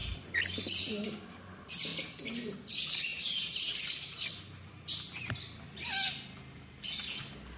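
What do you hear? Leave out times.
Guinea pigs and parrots, sun conures and a lorikeet, biting and chewing a whole apple up close: repeated bursts of crisp crunching and nibbling that come in quick clusters.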